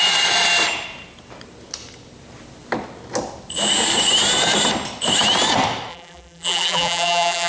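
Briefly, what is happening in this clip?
Milwaukee Fuel brushless cordless drill/driver backing out Phillips screws from a plastic truck grille: its motor whines in four short runs with quiet pauses between them, the first rising in pitch as it speeds up.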